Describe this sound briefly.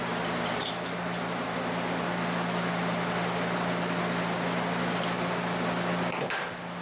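A steady machine hum with a low drone, and scattered clinks and knocks as a metal shelf bracket and a spirit level are handled and set against a wall.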